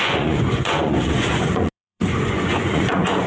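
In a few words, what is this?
hammer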